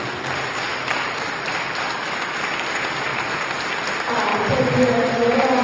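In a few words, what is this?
applause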